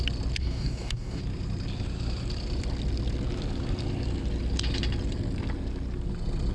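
Fishing boat's engine running steadily with a low hum, with a few short clicks over it.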